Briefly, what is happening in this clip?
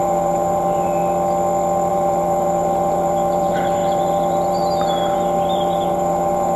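Homemade glycol chiller running under load with a steady, even hum, chilling a tub of antifreeze.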